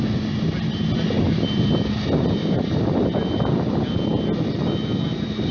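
CLAAS Jaguar 960 Terra Trac forage harvester running loud and steady close by, a dense drone with a low hum. From about a second in, a reversing alarm beeps at a little more than one beep a second.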